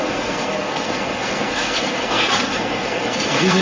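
Metal blade of a long-handled digging tool scraping and striking wet, stony mud, digging out around a car wheel stuck in mud, with scattered clinks and one sharp clink about two and a half seconds in.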